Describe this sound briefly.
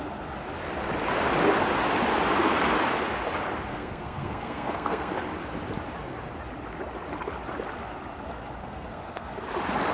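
Small waves breaking and washing up onto a sandy beach.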